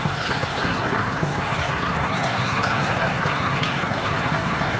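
Rice-flour dough fingers deep-frying in hot oil in a kadhai: a steady crackling sizzle that grows a little louder as more fingers go in.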